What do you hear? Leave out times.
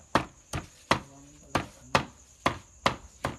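A cleaver chopping and mincing on a thick round wooden chopping block.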